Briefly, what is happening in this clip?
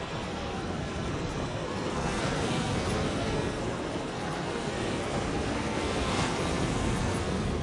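Steady rushing noise of wind on the microphone, with no voices standing out.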